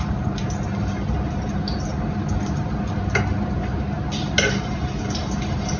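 Salmon fillet frying in oil in a non-stick pan, sizzling and crackling steadily over a low hum, with a couple of sharp taps of a metal fork against the pan around three and four and a half seconds in.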